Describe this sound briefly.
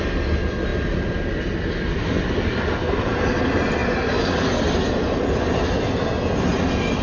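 Freight train of semi-trailers on flatcars rolling past at a steady speed.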